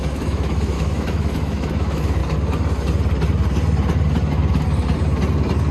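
Bajaj Chetak scooter engine idling steadily, a little louder from about two and a half seconds in.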